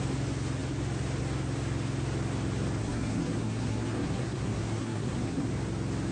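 Jet boat's engine running steadily: a constant low drone with an even rushing noise over it.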